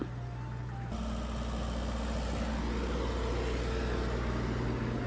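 Ice cream truck's engine running with a steady low hum, a sharp click just after the start, and the sound stepping up louder about a second in.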